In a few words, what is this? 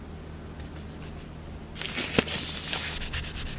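cloth rubbing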